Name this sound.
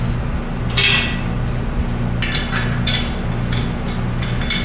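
power drill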